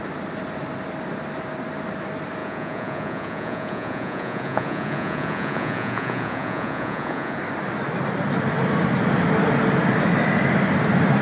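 Steady city road traffic, vehicles going by, with the rumble growing louder over the last few seconds as heavier traffic passes. A single sharp click about four and a half seconds in.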